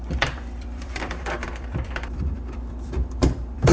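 Scattered knocks and clicks of hands working in a wooden cabinet while fitting a small cabinet fan, the loudest knock near the end, over a low steady hum.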